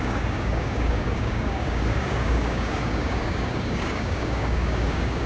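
Steady rush of white water from the Rhine Falls and the churning river around a boat, with wind rumbling on the microphone.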